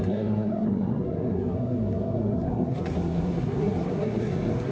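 A Camaro's 6.2-litre LT1 V8, fitted with a C8 Corvette LT2 intake manifold, fires at the start and settles at once into a steady, even idle, heard from inside the cabin.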